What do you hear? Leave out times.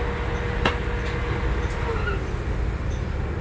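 Cabin noise inside a 2022 NovaBus LFS HEV hybrid-electric transit bus: a steady low rumble.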